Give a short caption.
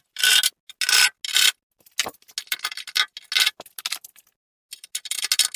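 Metal hardware being handled on the lathe's sheet-metal backsplash: irregular clicks and clinks with short spells of rattling and scraping.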